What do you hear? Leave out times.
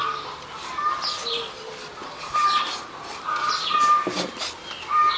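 Birds singing outdoors.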